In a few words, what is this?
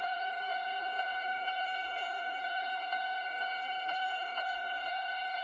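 crossing bell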